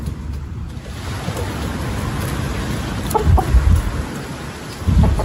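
Chickens clucking faintly: a quick pair of short clucks about three seconds in and a few softer ones near the end, each with low thumps.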